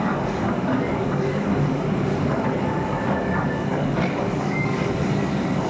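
Murmura (puffed rice) roasting machine running: its rotating drum rumbles steadily while rice grains rattle through the mesh sieve drum and spill into a basket.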